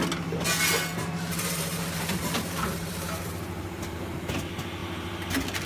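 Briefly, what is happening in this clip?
Automatic granule pouch packing machine running: a steady hum under repeated clicks and clatter from its pneumatic grippers and mechanism, with a few short hisses of air.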